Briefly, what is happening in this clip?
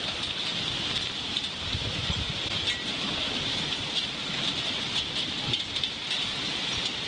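Heavy rain pouring down in a severe thunderstorm: a dense, steady hiss of rain on the ground, roof and trees.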